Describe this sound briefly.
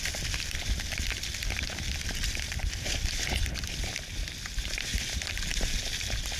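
Specialized Demo 7 downhill mountain bike descending a dirt track at speed: tyres hissing and crackling over grit and small stones, with dense little clicks and rattles from the bike over the bumps. Wind buffets the microphone as a low rumble underneath.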